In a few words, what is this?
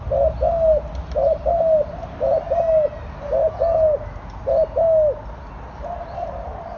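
dove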